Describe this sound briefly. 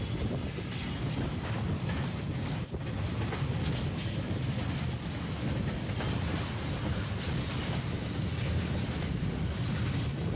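Freight train's container wagons rolling past close by: a steady rumble and clatter of steel wheels on the rails.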